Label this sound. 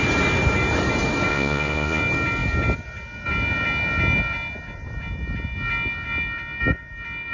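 train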